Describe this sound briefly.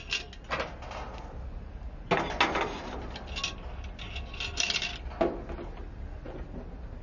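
Metal clanks and clinks of a cast-iron Dutch oven and its wire bail handle as it is lifted and set down on the grill.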